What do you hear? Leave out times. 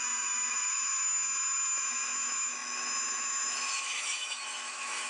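A circular saw blade on a homemade wooden-table saw runs with a steady whine and cuts a row of cross kerfs into a wooden plank.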